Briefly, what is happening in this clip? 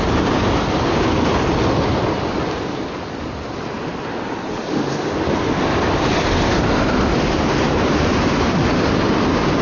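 Ocean surf breaking and washing up over sand and rocks, surging and easing several times, with wind buffeting the microphone.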